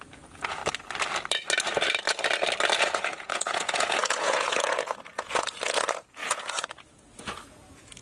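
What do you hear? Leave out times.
Sizzling and hissing from apple snails cooking in a hot frying pan over a wood fire. It starts as rough, crackling bursts with scattered clicks, one stretch cutting off suddenly.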